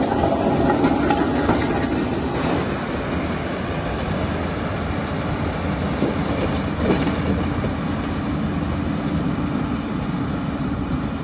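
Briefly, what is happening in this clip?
Diesel engine of an XCMG GR2605 mining motor grader running steadily under load as it grades the dirt road with its blade down.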